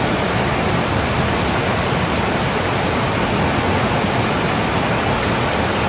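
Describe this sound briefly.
River rapids: white water rushing over and around rocks, a steady, unbroken rush.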